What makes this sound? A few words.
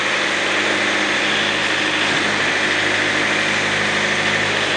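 sawmill engine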